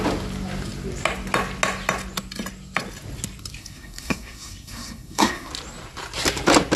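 Chef's knife knocking and scraping against a wooden chopping block while scaling and cutting a fish: a string of sharp separate knocks, with a quick cluster near the end.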